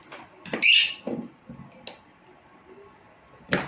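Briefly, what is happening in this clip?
Metal parts of a Kimar replica pistol being handled and probed with a screwdriver to free a stuck round: irregular clicks, taps and knocks of metal on metal, with a few louder scrapes.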